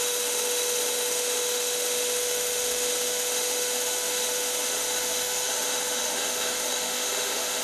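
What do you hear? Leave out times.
Lathe spindle running steadily at 1,000 rpm with a constant whine, while a CBN insert takes a light turning cut along a solid tungsten carbide end mill shank.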